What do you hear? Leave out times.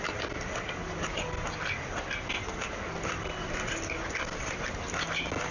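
Fingers mixing wet rice with curry gravy on a plate: soft squelching and squishing, with small clicks of fingers on the plate.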